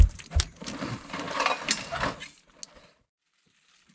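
Knife cutting and scraping giant river prawns on a wooden plank: a quick run of sharp clicks, knocks and scrapes that stops about three seconds in.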